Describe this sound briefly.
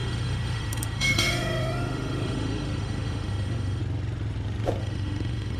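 Honda FourTrax Recon ATV's single-cylinder four-stroke engine running steadily while riding a dirt trail.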